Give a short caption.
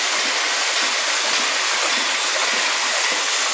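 Air-operated double diaphragm pump running on compressed air: a loud, steady hiss of exhaust air through its muffler, pulsing in a regular rhythm with the pump's strokes, with water gushing from the discharge hose into the tank.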